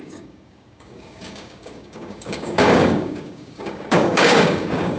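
A large plastic duct piece being worked loose from a Whirlpool dryer, scraping and knocking against the metal cabinet in two loud rough scrapes about three and four seconds in, with lighter scuffs around them.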